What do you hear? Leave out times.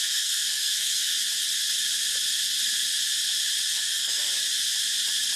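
Dense, steady chorus of insects shrilling in the forest, a continuous high buzzing drone.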